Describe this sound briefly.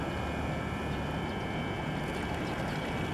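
Steady harbour ambience: a constant low rumble with a noisy wash over it, and faint steady high-pitched whines.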